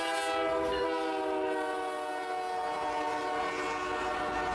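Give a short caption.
Freight locomotive's multi-note air horn blowing in long blasts as the train approaches.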